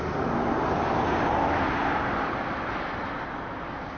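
A car passing by on the road, its noise swelling to a peak about one and a half seconds in and then fading away.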